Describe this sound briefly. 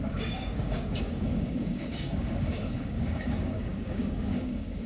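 Container freight train hauled by a Class 66 diesel locomotive running through on plain track.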